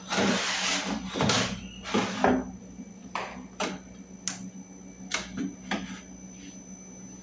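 An air fryer basket being slid into an oven-style air fryer: two scraping slides in the first couple of seconds, then a run of short clicks and knocks as it is set in place.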